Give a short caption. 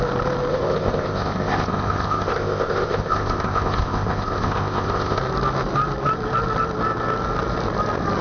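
Off-road vehicle engine running steadily while driving along a dirt road, with a rough rumble of tyres and wind underneath.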